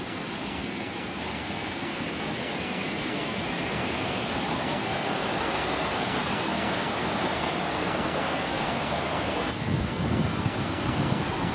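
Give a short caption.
Steady rushing of water pouring through an old mill's sluice channels.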